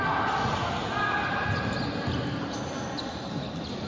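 Indoor futsal-court ambience in a large hall: a steady wash of crowd and arena noise, with short high squeaks of players' shoes on the court in the first second or so.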